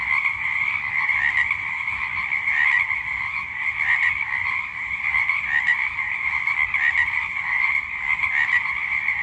Many Frogs at Night in Marsh
Frogs. So many frogs around sundown on a forest trail in Vancouver, Canada. Got in real close to record this with my phone. Slap a bunch of reverb on this clip and you've got some nice nighttime ambience for a film.
You can use the sound regardless, but I would love to see what people use it for. Thanks, and happy mixing!
nature, nature-ambience, marsh, morning, ambient, water, swamp, field-recording, forest, sundown, late, toads, frogs, twilight, ambiance, night, sunset, early